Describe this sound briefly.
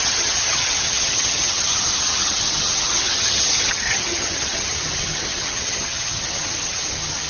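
Waterfall.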